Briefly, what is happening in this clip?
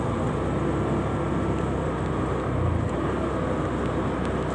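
Steady rush of riding a motorcycle through city traffic: its engine, tyres on the wet road and wind noise blended into a constant, even roar, with surrounding traffic mixed in.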